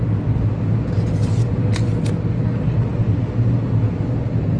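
Steady low hum, with a few brief faint clicks about one and a half seconds in and near the end.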